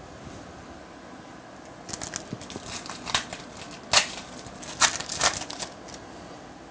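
Foil trading-card pack wrapper torn open by hand: a run of crinkly tearing and crackling that starts about one and a half seconds in and stops about five and a half seconds in, with a few sharper rips in the middle.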